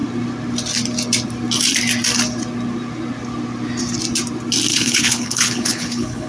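Small plastic zip bags of diamond-painting drills crinkling as they are handled, in three short bursts of rustling.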